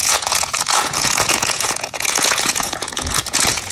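Foil wrapper of a baseball card pack crinkling and tearing as it is pulled open by hand: a dense run of quick, irregular crackles.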